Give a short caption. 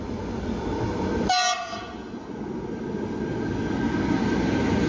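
A train approaching, its rumble slowly growing louder.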